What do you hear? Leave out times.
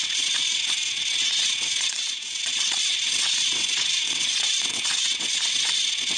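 Two battery-powered TrackMaster toy train engines running against each other on plastic track, their motors and gears giving a steady high whine over a fast, continuous rattle of clicks.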